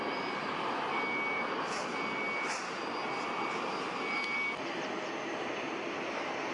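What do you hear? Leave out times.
Steady jet noise from the Rolls-Royce Trent XWB engines of a Japan Airlines Airbus A350-900 landing and rolling out.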